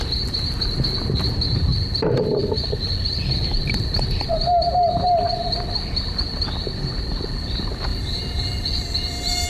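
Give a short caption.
A steady, high-pitched insect trill like chirping crickets, with short wavering buzzy tones over it now and then.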